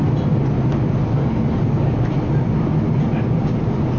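Steady flight-deck noise of an Airbus A350-900 in flight: an even rumble of airflow and aircraft systems, strongest in the low range, with a few faint clicks.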